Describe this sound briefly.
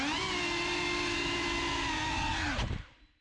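Cinewhoop FPV drone's motors and ducted propellers whining at a steady pitch.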